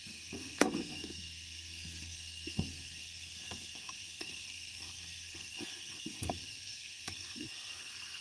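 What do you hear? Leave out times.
Long-nose pliers clicking and scraping against the metal hose clamps and fuel hose fittings on a car's fuel pump module, in irregular sharp clicks and taps.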